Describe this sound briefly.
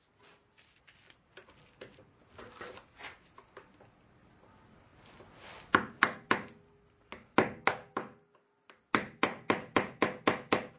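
A hammer tapping on a screwdriver driven between the two halves of a VW bus safari window frame, to wedge them apart.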